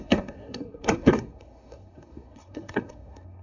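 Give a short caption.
Pliers and a metal battery terminal clamp being handled.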